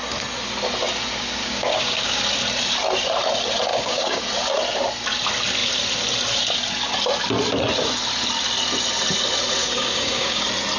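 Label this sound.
kitchen faucet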